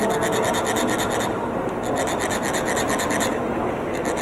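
Metal chakpu sand funnel being rasped along its ridged shaft, a rapid, even scratching that shakes fine coloured sand out of its tip. It comes in three runs with short breaks between them, about a second and a half into the sound and again near three and a half seconds.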